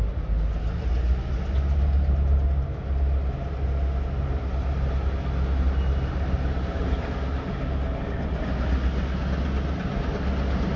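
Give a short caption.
Diesel locomotives working at the head of a freight train, a deep steady engine rumble that grows gradually louder as the units approach and pass overhead on an elevated viaduct.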